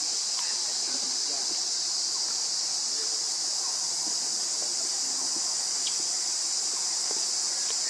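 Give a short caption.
A steady, high-pitched insect chorus drones without a break.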